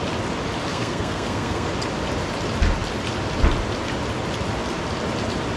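Steady rain falling, an even hiss, with two dull low thumps close together about three seconds in.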